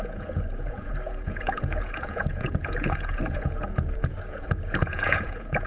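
Water splashing and slapping against a kite-towed kayak's hull, with wind rumbling on the microphone and many short irregular knocks and splashes.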